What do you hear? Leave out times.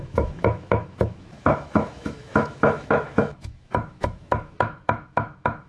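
Cleaver chopping onions on a wooden cutting board.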